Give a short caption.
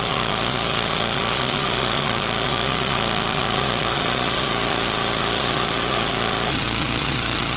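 Timbery M120 portable band sawmill running steadily, its small petrol engine driving the band blade through a pine log.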